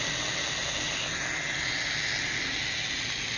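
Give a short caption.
24 V BLDC motor with a 42 mm 1:49 planetary gearbox starting up and running with a steady whine and gear hum.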